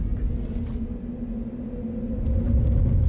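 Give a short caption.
Wind buffeting the microphone on open lake ice.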